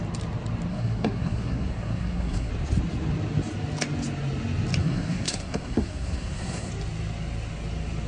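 Garlic chives being cut off at the base: about half a dozen short, sharp snips, spaced irregularly, over a steady low rumble.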